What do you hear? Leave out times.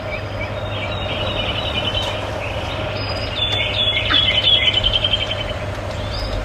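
Songbirds chirping and singing in the trees.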